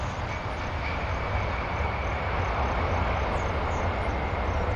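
Boeing 747 jet engines rumbling with a faint steady high whine as the airliner rolls down the runway just after touchdown.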